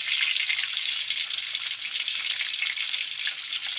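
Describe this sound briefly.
Pieces of milkfish frying in hot oil in a steel wok.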